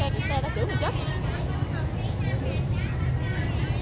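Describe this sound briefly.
Motorbikes running slowly through a crowded street market: a steady low engine rumble throughout, with the voices of shoppers and vendors breaking in several times.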